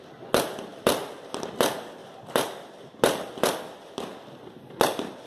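Fireworks bursting overhead: about ten sharp bangs at irregular intervals, each followed by a short echoing tail.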